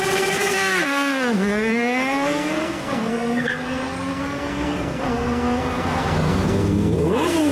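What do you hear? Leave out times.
Inline-four sport motorcycles, among them a Suzuki GSX 650F and a Honda CBR 600F, accelerating hard away one after another.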